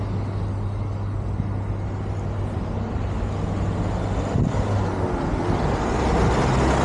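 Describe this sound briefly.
A road vehicle drives past.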